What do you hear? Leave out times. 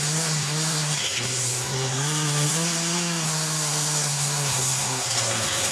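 International 1486 pulling tractor's turbocharged diesel engine running hard at full throttle while dragging the pulling sled.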